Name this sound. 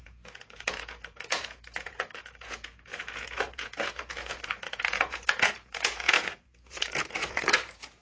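plastic packaging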